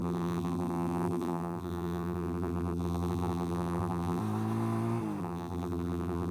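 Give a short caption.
1985 Honda Rebel 250's air-cooled parallel-twin engine pulling the bike up through the gears.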